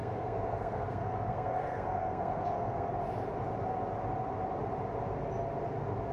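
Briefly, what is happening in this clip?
Foshan Metro Line 3 B2-type metro train running between stations, heard inside the passenger car: a steady running rumble with a constant hum.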